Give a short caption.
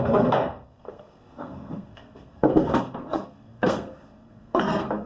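Metal bar clamps and loose wooden pieces clattering as they are picked up and set down on a wooden workbench, in four short bursts.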